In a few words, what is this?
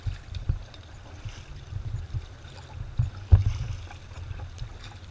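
kayak paddling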